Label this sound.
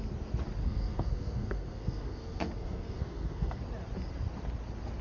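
insects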